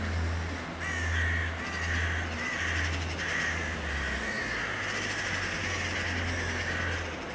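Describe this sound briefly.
Diesel trains running at low speed.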